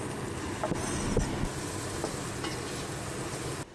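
Chopped onion sizzling in a pot, with diced carrot scraped into it off a wooden cutting board with a cleaver: a few short knocks and scrapes of the blade on the board about one and two seconds in. The sound cuts off just before the end.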